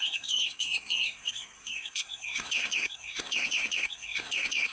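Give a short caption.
Common redshank calling.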